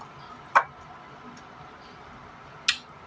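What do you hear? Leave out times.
Eating sounds.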